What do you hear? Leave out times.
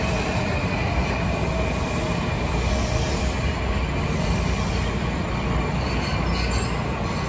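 A Washington Metro train running past along a station platform: a steady rumble of steel wheels on rail, with a steady high tone over it.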